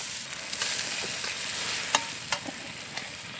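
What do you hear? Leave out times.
Food sizzling in a frying pan over an open wood fire, the sizzle fading away.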